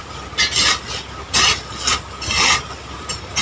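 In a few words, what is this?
hoe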